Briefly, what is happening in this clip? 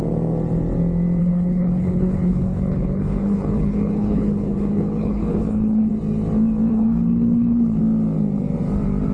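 Motorcycle engine running as the bike rides off and cruises, its note rising and falling several times with throttle and gear changes.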